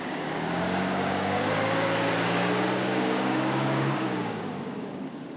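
1947 Dodge Power Wagon's flathead straight-six driving past, its note climbing slowly under acceleration, then dropping about three and a half seconds in and fading as the truck moves away.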